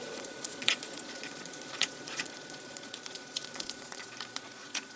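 Butter sizzling in a frying pan around halved hard-boiled eggs, a steady hiss with scattered sharp crackles.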